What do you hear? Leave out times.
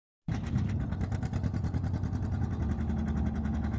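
Farm stock pulling tractor's engine running hard under full load as it drags a weight-transfer sled.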